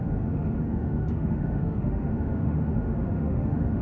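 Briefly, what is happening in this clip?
Steady cabin noise of an airliner in cruise flight: the constant roar of engines and rushing air, with a low hum and a faint high whine over it.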